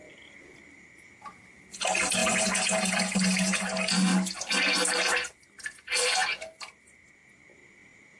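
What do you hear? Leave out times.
A person farting.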